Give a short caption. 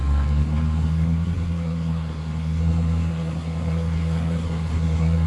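Audi B7 S4's 4.2-litre V8 through a Milltek exhaust with resonator, heard at the tail of the car, running steadily at low revs, about 1,000 rpm, while the car rolls along in Drive.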